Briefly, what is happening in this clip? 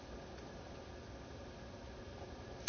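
Small scissors snipping the foam tape wrapped around a 6mm micro motor.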